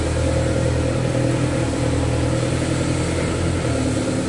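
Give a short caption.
Kato crawler excavator's diesel engine running steadily.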